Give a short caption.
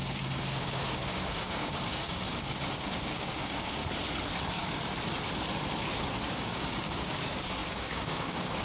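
Soapy kitchen sponge scrubbing the wet surface and edges of an acrylic-painted canvas, a steady wet rubbing with water dripping. A few small knocks along the way.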